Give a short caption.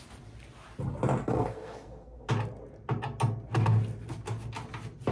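Hand screwdriver taking out the motherboard screws in a metal PC chassis: many small clicks and scrapes of the bit in the screw heads, with a few louder knocks.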